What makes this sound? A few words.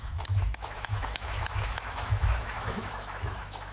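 applause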